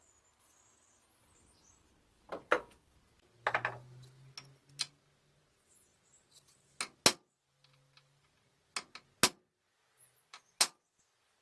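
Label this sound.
hand file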